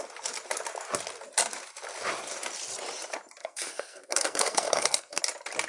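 Cardboard carton and plastic wrapping rustling and crinkling, with many quick clicks and scrapes, as plastic-wrapped ceiling fan blades are worked out through the end flap of their box.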